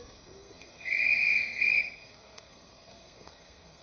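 Miniature steam locomotive's whistle: a high-pitched blast about a second in, followed at once by a short second toot.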